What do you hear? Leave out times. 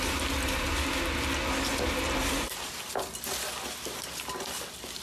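Gloved hands kneading crumbly pecan cookie dough in a glass bowl: faint squishing and rustling over a low steady hum.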